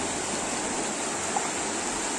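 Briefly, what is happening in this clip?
A river's flowing water, a steady, even rush, with a few brief clicks.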